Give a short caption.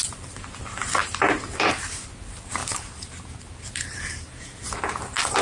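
Close handling sounds of paper journals: the clear plastic cover of a mini three-ring binder and a leather notebook cover rustling and crinkling, and pages being turned. Irregular short rustles are mixed with a few sharp clicks and taps.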